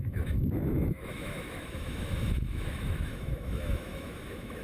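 Airflow buffeting the camera microphone of a paraglider in flight: a loud low rumble that drops suddenly about a second in to a quieter, steady rush of wind.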